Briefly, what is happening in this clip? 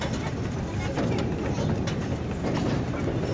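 Miniature amusement-park train rolling slowly along its narrow-gauge track, heard from aboard a passenger car: a steady low rumble with occasional clicks from the wheels over the rails.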